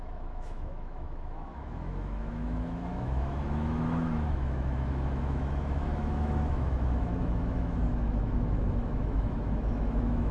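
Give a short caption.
Motor vehicle engine pulling away.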